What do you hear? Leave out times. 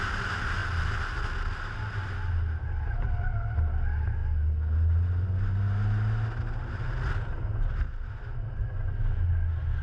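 BMW E36 Compact's 2.8-litre straight-six engine driven hard on a race track, rising in pitch again and again as it accelerates and dropping back for corners, with tyres squealing through the bends.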